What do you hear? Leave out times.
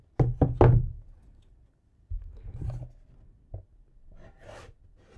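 A hardcover book being slid back into its slipcase and handled.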